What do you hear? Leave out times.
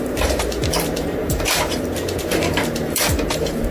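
A blush palette being handled: a few scattered light clicks and taps.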